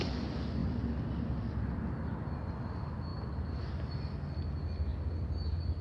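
Wind rumbling on the microphone, a low, uneven rumble with no clear events. A faint, thin, high tone comes in about halfway through and keeps breaking off.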